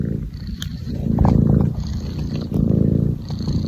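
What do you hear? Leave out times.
Young calico tabby kitten purring close up, a low rumble swelling and fading with each breath.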